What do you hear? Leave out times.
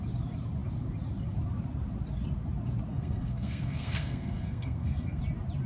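Outdoor background noise.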